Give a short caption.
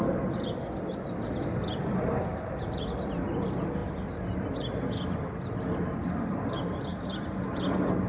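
Small birds chirping in short, high, repeated notes over a steady low rumble of distant city traffic.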